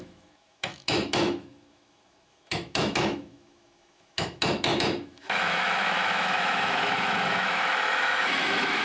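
Hammer striking a steel centre punch into chipboard, in four quick groups of three or four blows. About halfway through, a bench drill press starts and runs steadily, drilling small pilot holes into the chipboard.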